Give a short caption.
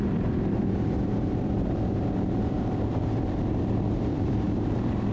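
Harley-Davidson motorcycle's V-twin engine running steadily at highway cruising speed, under a constant rush of wind and road noise.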